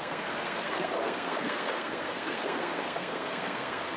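Shallow river water rushing over rocks and being churned and splashed by hand, a steady wash of water noise.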